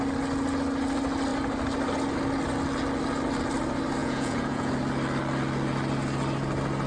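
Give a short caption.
Helicopter running with a loud, steady drone of rotor and engine, its low hum holding one pitch.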